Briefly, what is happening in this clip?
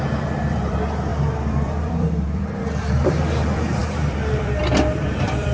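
SANY crawler excavator's diesel engine running steadily as it digs and swings soil, with a few thin tones shifting in pitch over the engine hum.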